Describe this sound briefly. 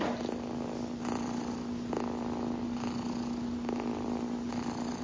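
Persian kitten purring quietly and continuously, a contented purr as it is brushed.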